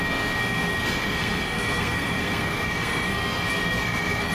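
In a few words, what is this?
hum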